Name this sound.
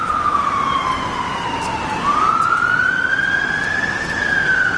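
siren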